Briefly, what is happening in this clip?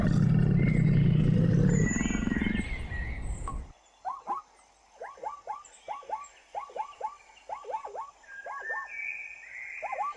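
A run of different animal calls.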